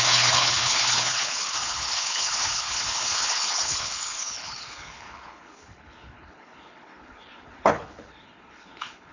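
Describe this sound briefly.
Corded electric drill boring a small hole into the underside of a wooden tabletop.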